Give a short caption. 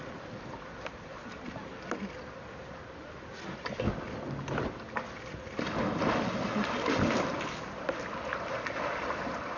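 Pool water splashing and sloshing as a polar bear swims and plays with floating toys.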